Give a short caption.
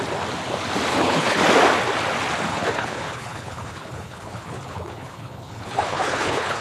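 Ocean surf.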